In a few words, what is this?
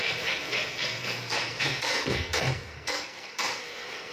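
knocking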